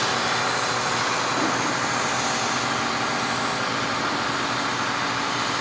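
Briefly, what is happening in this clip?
XCMG mobile truck crane's diesel engine running steadily while the crane hoists a suspended load, a constant hum of many steady tones over a dense mechanical noise.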